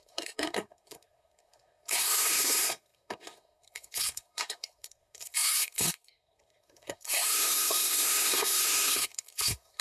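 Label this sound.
cordless drill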